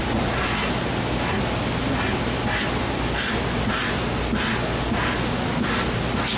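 Felt-tip marker drawing a long curve on paper: a run of faint scratchy strokes, about two a second.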